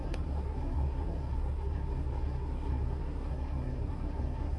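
Car engine idling, a steady low hum heard from inside the cabin. Two brief clicks stand out, one just after the start and one near the end.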